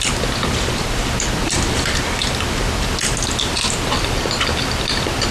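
A person chewing a mouthful of soft macaroni and cheese, with short wet mouth clicks and smacks at irregular intervals.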